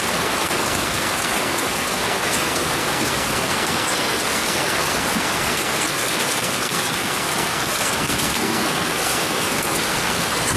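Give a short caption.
Heavy rain falling steadily, a dense even hiss.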